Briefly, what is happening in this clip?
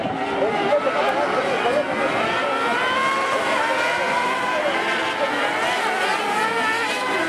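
A pack of Carcross buggies racing on dirt, their high-revving motorcycle engines overlapping and rising and falling in pitch as the drivers accelerate and change gear.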